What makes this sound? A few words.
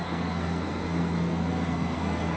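train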